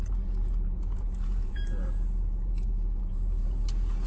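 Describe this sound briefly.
Steady low hum of a car's idling engine heard inside the cabin, with scattered small clicks and rustles from eating.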